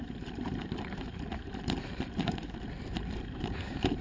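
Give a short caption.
Mountain bike on a rough dirt trail, a steady rattle and rumble with many small irregular clicks.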